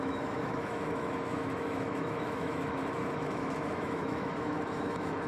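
Axelson engine lathe running steadily while turning a cut on a large steel shaft: a constant mechanical hum and gear whine of several tones over the hiss of the cut.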